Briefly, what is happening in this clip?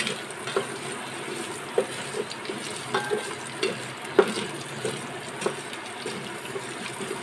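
Wooden spatula stirring and scraping in a metal electric rice cooker pot, knocking against the pot again and again at an irregular pace, while cumin, chillies and garlic fry in it with a steady sizzle.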